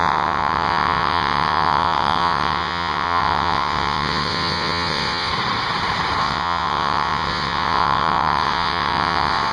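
Handheld propane torch burning with a steady rushing hiss as its flame heats a thick steel circular saw blade to anneal it; the small torch is not putting in enough heat to bring the blade red hot. The hiss cuts off near the end.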